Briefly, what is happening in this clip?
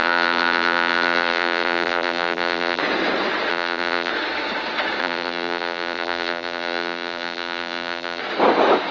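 Rally car heard from inside the cabin.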